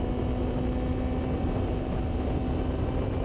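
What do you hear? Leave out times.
2005 Yamaha R6's inline-four engine running at track speed, with heavy wind rushing over the microphone. The engine note holds fairly steady.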